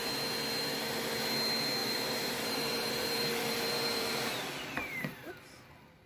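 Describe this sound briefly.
Upright vacuum cleaner running with a steady high whine.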